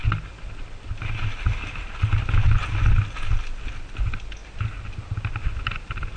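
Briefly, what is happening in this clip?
Mountain bike descending dirt singletrack at speed, heard from a helmet camera: a continuous, uneven rumble of wind and tyres on the trail, with frequent knocks and rattles as the bike hits roots and bumps.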